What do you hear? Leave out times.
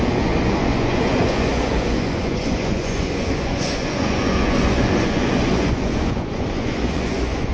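Tobu 30000 series electric train pulling out of a station platform and picking up speed.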